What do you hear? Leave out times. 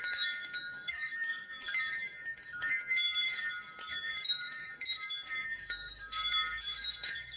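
Wind chimes ringing.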